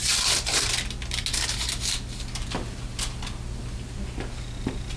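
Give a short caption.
Paper wrapper being torn open and pulled off a wooden tongue depressor.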